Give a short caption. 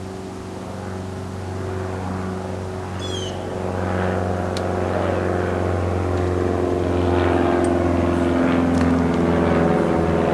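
An engine passing by.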